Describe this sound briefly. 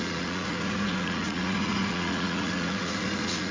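Indesit front-loading washing machine filling: water rushing steadily into the drum over a constant electrical hum, with a couple of faint ticks.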